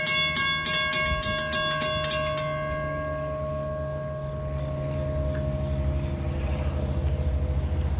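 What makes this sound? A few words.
crossing bell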